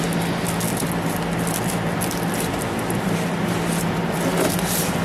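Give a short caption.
Cardboard LP record jackets being flipped through, a string of soft rustles, brushes and light taps as the sleeves rub and knock against each other, over a steady low hum in the room.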